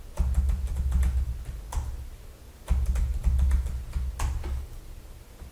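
Typing on a computer keyboard: scattered, irregular keystrokes with pauses between bursts. A low rumble comes and goes underneath twice.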